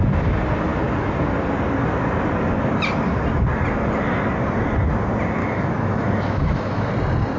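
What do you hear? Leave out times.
Crows cawing a few times over a steady background hum of outdoor city noise, with occasional low thumps.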